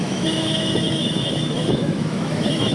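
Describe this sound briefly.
Traffic on a flooded city road: a steady noise of vehicle engines and tyres through standing water.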